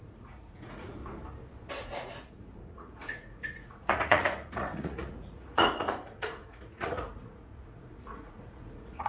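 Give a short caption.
Glassware and a spoon being handled on a stone kitchen countertop: irregular clinks and knocks of glass set down and touched.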